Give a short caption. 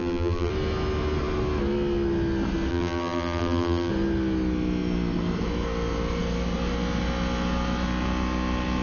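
Yamaha R1 inline-four engine heard from onboard while riding, its revs climbing and dropping repeatedly through the bends.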